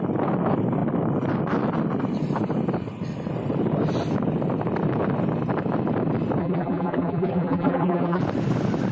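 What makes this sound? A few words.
wind noise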